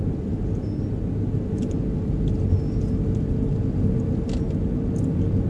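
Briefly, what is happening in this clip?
Road noise heard inside a moving car: tyres rumbling on a gravel road.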